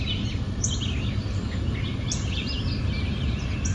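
Birds chirping, many short calls one after another, over a steady low rumble of outdoor background noise.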